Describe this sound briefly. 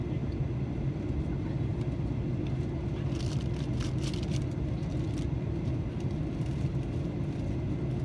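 Steady cabin noise inside a Boeing 737-800 during its descent: the CFM56 engines and the airflow make a low, even rumble.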